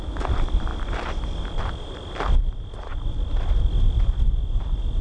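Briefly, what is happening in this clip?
Footsteps through dry grass and gravel, an uneven run of crunches and rustles, over a low rumble of wind buffeting the microphone. A steady high, thin tone sits behind.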